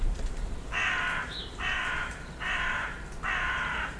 Bridport, Dorset, UK - Dawn Chorus 1
Dawn Chorus on a very wet and windy Sunday morning.
3 May 2015, 05:40